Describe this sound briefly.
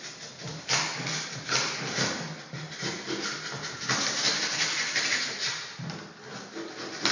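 A metal scraper cutting back hardened expanding foam in a hole in a plaster ceiling, making irregular crunchy scraping strokes and light taps.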